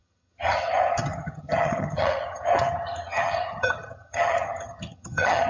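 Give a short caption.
Sharp clicks of a laptop key tapped repeatedly to get into the BIOS setup during boot, under faint voice-like background sound.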